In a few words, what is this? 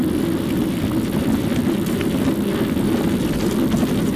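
bicycle ride noise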